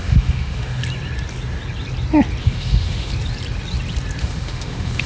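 A stream of water poured onto a cloth convertible top, splashing and running off the fabric. It is a water-repellency test of the year-old fabric protectant on the top.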